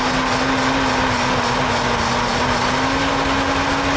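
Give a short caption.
Carbureted engine of a 1979 Ford one-ton truck running while automatic transmission fluid is poured down its carburetor to free up stuck piston rings.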